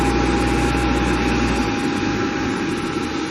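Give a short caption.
Small Cessna business jet's turbofan engines running steadily at a distance, a constant high whine over a rushing noise.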